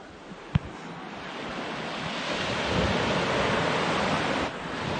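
Sea surf washing onto the shore: a wave swell builds from about a second in, eases off just before the end, then a second one rises. A brief high call sounds right at the start, and there is a single sharp click just under a second in.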